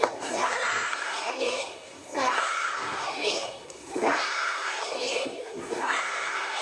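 A class of schoolchildren calling out together in loud unison, in several drawn-out phrases with short breaks between them: a formal spoken greeting to visitors.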